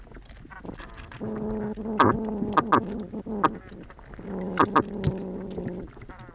Hidrophone recording at River Gilão
Tavira, Portugal, 22 August 2010